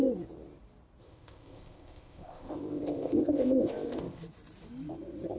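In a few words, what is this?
pigeon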